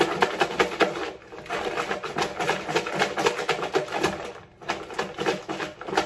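Salad being shaken inside a lidded clear plastic bowl: lettuce and ground turkey rattle and knock against the plastic in rapid strokes. The shaking comes in three bouts, with brief pauses about one and a half seconds in and again about four and a half seconds in.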